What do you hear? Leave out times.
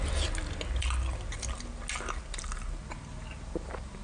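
Close-miked chewing and biting of steamed chicken momos and stir-fried instant noodles, with many short wet mouth clicks.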